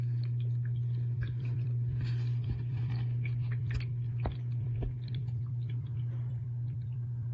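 Steady low hum of a terrarium water-feature pump, with many scattered small clicks and a few sharper knocks about halfway through.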